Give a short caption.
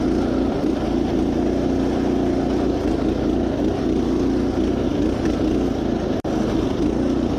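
Predator 212 single-cylinder four-stroke engine on a Craftsman GT5000 garden tractor, running steadily under load as the tractor drives along a trail.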